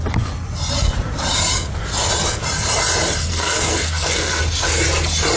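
Rhythmic scraping strokes, about one and a half a second, starting about half a second in.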